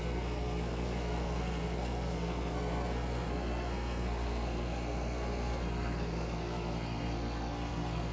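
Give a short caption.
Wheat thresher running steadily while being fed wheat, belt-driven by a Massey Ferguson 385 tractor's diesel engine working under load. The engine and the spinning threshing drum make one steady, unbroken running sound.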